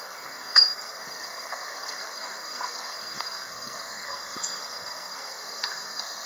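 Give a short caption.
A utensil stirring hash browns, bacon and onion frying in a cast-iron Dutch oven.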